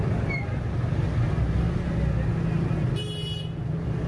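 Street traffic: a steady low engine rumble, with a brief high vehicle-horn toot about three seconds in.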